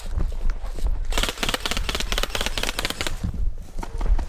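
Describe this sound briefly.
Airsoft gun firing on full auto.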